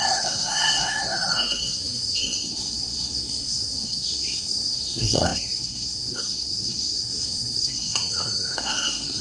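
A rooster crows once in the background for about two seconds, with its pitch dropping at the end, over a steady high insect chirring. A single dull thump comes about five seconds in, and there are fainter calls and small clicks near the end.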